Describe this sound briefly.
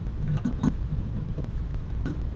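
Metal tools clicking and clinking against the RV water heater's brass pressure relief valve as it is worked loose and unscrewed.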